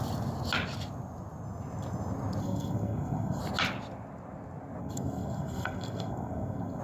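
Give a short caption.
Chef's knife slicing a raw potato on a plastic cutting board.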